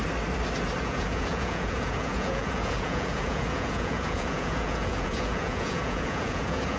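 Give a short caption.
Steady in-flight cabin noise of an Airbus A320: a constant rush of air along the fuselage over the drone of the engines, heard from a window seat.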